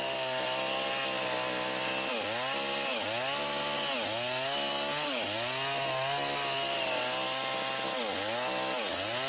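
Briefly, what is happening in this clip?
Stihl two-stroke chainsaw cutting into a standing tree trunk near its base, running at high revs.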